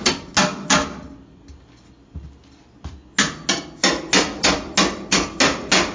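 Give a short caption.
Banging on the sheet-metal side of a white appliance.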